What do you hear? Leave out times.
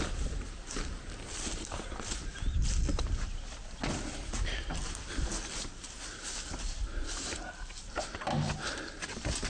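Knocks, thumps and scuffs of people climbing out through a window frame and stepping down outside, with footsteps and a few low voices.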